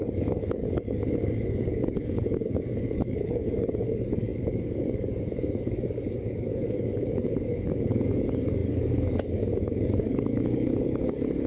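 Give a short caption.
ATV (quad bike) engine running at a steady cruising pace on a rough dirt road, with frequent small knocks and rattles from the bumpy ride.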